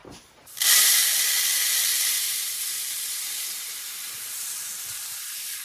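Silica gel beads pouring out of a tilted plastic tub into another plastic tub: a steady rushing hiss that starts suddenly about a second in and slowly fades.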